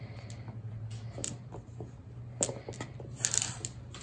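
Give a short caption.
Dice being gathered and rolled on a gaming table: scattered light clicks and rattles in small clusters over a faint low hum.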